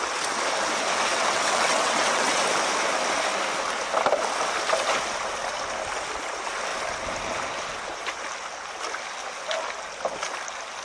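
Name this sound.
floodwater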